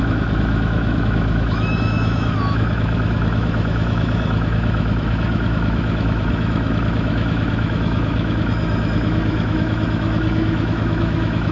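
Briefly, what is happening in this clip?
A bass boat's main outboard motor running at low, idle-like speed with a steady engine note.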